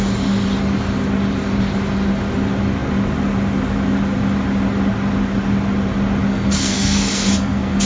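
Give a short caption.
Gravity-feed air spray gun hissing as compressed air and paint blow through it.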